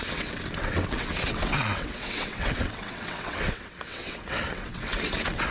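Hardtail mountain bike riding over a rocky trail: steady tyre and trail noise with irregular knocks and rattles, and wind buffeting the microphone.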